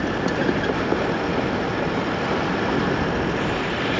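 Toyota LandCruiser 79 Series four-wheel drive travelling slowly over a rough, corrugated gravel road. The tyres, run at lowered pressure, make a steady rumble on the loose gravel along with the running of the vehicle.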